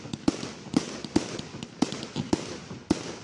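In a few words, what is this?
fireworks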